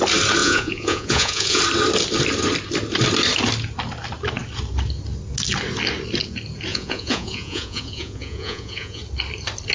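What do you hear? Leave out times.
Close-miked eating sounds: scattered chewing and mouth clicks.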